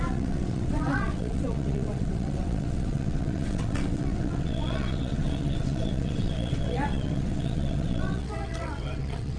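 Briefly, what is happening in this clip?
Small passenger boat's engine running with a steady low drone, heard from inside the cabin.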